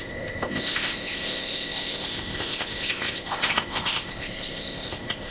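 Kodak sheet-fed document scanner pulling a stack of pages through one after another: a steady mechanical whir of the feed rollers with a thin high tone, and sharp clicks as sheets are taken in.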